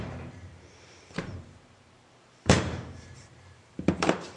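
Heavy metal bandsaw vise parts and an Allen key being handled on a metal tray: a light knock, then a loud clank about two-thirds of the way in with a short ringing tail, and two quick knocks near the end.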